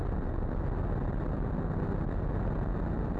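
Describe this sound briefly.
Heavily overdriven, clipped audio.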